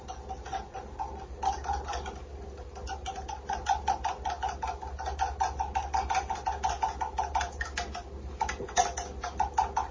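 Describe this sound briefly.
A fork whisking eggs in a glass measuring cup.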